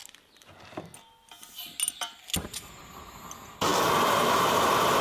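Gas weed burner (tar-melter torch) lit and burning: a loud, steady rush of flame starts suddenly about three and a half seconds in and cuts off abruptly near the end. Before it come light clicks and knocks from handling the torch, with one sharp click about two and a half seconds in.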